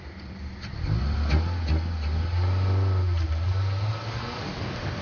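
Honda Accord's F22 four-cylinder engine with a cheap aftermarket intake, pulling away from a stop. It is fairly quiet at first, then gets loud under acceleration about a second in. Near the end it dips briefly before pulling loud again.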